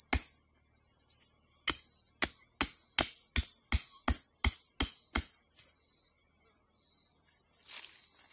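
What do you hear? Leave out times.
Insects chirring steadily.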